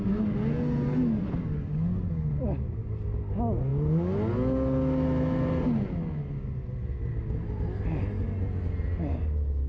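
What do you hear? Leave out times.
Ski-Doo Summit 850 two-stroke snowmobile engine revving up and down again and again as the sled is driven through deep powder.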